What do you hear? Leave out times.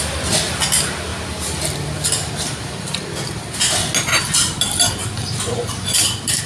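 Spoon and chopsticks clinking against a bowl of noodle soup while eating, with a run of short, irregular clicks.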